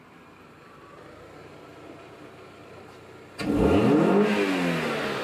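Toyota Camry race car's engine revved hard once about three seconds in, loud and sudden, its pitch shooting up and then falling back over about two seconds.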